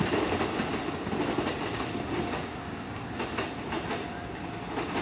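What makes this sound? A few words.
train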